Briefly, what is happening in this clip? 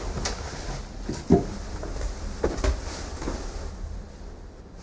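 Bedclothes rustling, with scattered clicks and small knocks from a wooden bed as someone climbs in and settles, over a low steady rumble.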